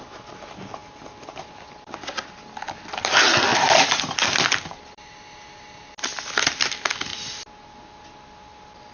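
Shiny wrapped packet of nail stickers crinkling as it is pulled from its cardboard box and handled. Light rustling comes first, then two loud bursts of crinkling, the first about three seconds in and the second about a second after it, each stopping abruptly.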